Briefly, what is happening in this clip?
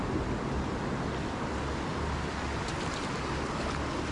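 Sea surf breaking and washing over low rocks at the shoreline, a steady rush of foaming water.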